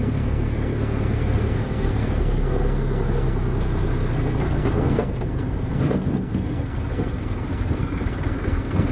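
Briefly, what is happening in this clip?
A red farm tractor's diesel engine running under way, heard from the driver's seat, with a steady low drone and rattling over the rough track.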